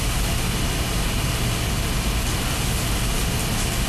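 Steady room tone: a continuous low hum with a faint hiss, no distinct events.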